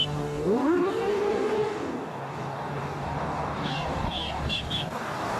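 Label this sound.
motorcycle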